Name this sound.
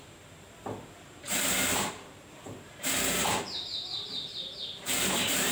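sewing machine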